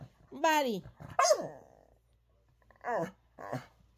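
A dog barking in four short barks, two in the first second and a half and two close together near the end.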